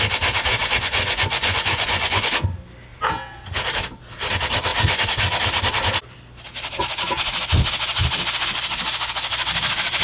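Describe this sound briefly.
Peeled raw potatoes grated by hand on a plastic perforated grater.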